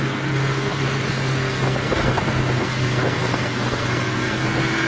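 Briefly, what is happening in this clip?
Snowmobile engine running at a steady cruising speed, heard from the rider's seat, over a steady rushing noise.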